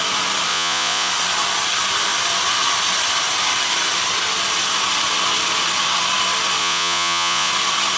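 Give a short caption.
Sawmill band saw running and cutting a pine cant into thin planks, a steady hiss and mechanical rattle of blade and carriage.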